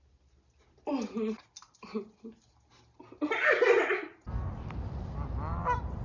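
A woman laughing in several short bursts, loudest about three and a half seconds in. Then a sudden change to steady wind rumble on the microphone, with a single goose honk near the end.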